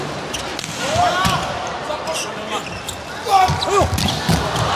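Indoor volleyball rally: sharp strikes of the ball, sneakers squeaking on the court, and crowd noise swelling near the end.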